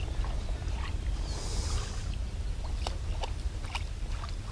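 Water swishing briefly twice as a glide bait is worked on the surface beside a boat, over a steady low rumble, with faint scattered ticks.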